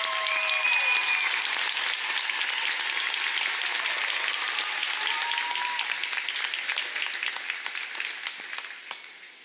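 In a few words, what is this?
applause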